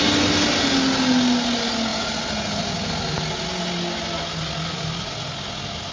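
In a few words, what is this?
CNC router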